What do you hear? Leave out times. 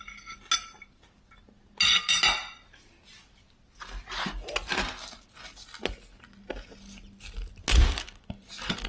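A knife cutting through the crackled skin of roast pork belly on a wooden cutting board, crunching in bursts, with taps on the board.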